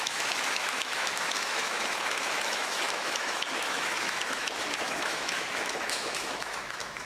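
A crowd applauding: dense, steady clapping from many hands that fades away near the end.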